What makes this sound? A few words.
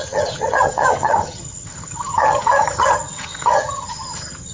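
chicken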